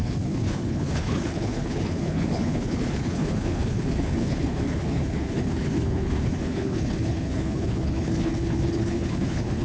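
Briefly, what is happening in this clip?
Boeing 767 landing rollout heard from inside the cabin over the wing: a loud, steady rumble of engines and rushing air.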